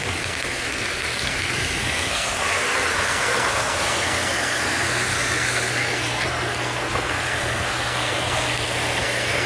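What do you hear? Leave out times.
Splash pad fountains running: water jets spraying from floor nozzles and arches and splashing onto the wet play surface, a steady hiss of falling water.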